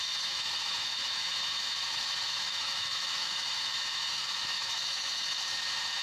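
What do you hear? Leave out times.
Electric motors of a 4-channel RC toy helicopter spinning its main and tail rotors: a steady, high-pitched whir that holds the same pitch and level throughout.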